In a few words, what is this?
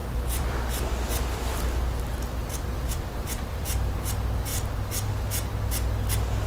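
pencil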